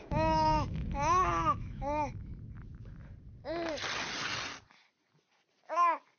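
A baby babbling: several short up-and-down vocal calls in the first two and a half seconds, a longer breathy call about four seconds in, and one last short call near the end. A low thud opens it.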